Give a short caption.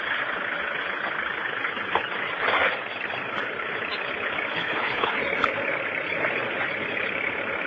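Nissan 4x4 SUV's engine running at low revs as it creeps along a rutted dirt track, with scattered knocks now and then.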